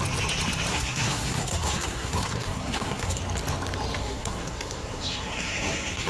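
A bicycle rolling along a town road, with irregular light clicks and knocks from the bike and its camera mount rattling, over a low rumble.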